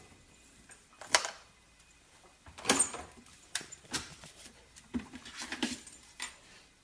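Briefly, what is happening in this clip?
Scattered knocks and rattles, about eight in all: a refrigerator door being opened and a husky puppy clambering onto the bottom shelf of the fridge.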